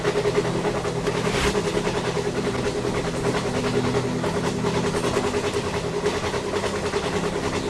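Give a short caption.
A train running on the rails.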